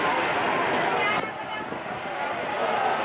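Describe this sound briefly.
Crowd of many people talking at once, overlapping voices with no single speaker standing out.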